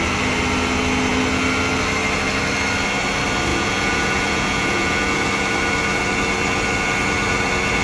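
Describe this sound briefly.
AE500S-H high shear mixer's motor running steadily with its rotor-stator disperser head churning water in a beaker. The whine slowly rises in pitch and grows a little louder as the speed is turned up.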